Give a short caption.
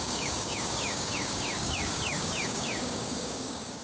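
Steady outdoor rush of wind and distant traffic.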